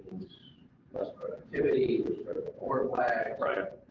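Speech only: a person talking, starting after a short pause about a second in.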